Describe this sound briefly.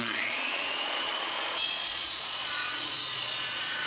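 Electric power tool working wood.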